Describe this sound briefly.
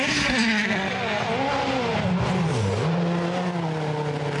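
Rally car engines revving high and shifting through the gears as the cars pass at speed. The pitch climbs and drops over and over.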